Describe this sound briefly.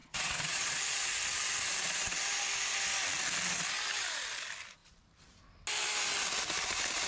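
Saker 20V cordless mini chainsaw running and cutting through fruit-tree branches in five runs broken by short pauses. The motor's whine dips in pitch now and then as the chain cuts.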